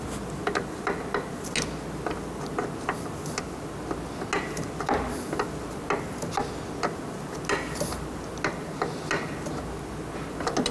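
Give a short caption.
Open-end wrench clicking and tapping against a brake line fitting as it is repositioned and turned to tighten the line into the master cylinder.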